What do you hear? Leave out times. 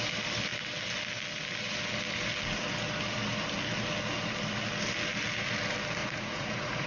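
Hanwoo beef steak sizzling steadily as it sears in a small rectangular pan over a gas burner.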